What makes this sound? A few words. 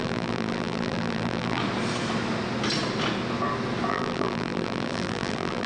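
machine hum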